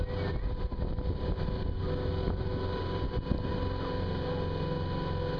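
Small passenger boat's motor running steadily while cruising, with a constant hum and water rushing along the hull.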